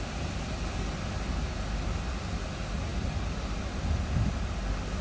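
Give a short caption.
Hurricane wind buffeting a car, heard from inside the cabin as a steady low rumble with a rushing hiss over it.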